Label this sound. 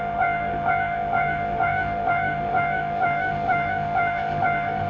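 crossing bell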